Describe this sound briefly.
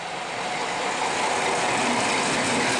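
Class 740 diesel-electric shunting locomotive passing close by, its diesel engine running and its wheels rolling on the rails.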